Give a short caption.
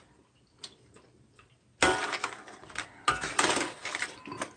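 A person slurping and chewing clam sujebi (Korean hand-torn dough soup) from a spoon.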